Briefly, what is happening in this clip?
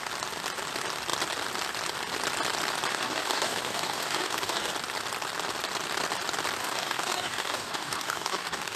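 Steady rain: a dense, even patter of many drops that keeps up without letting up.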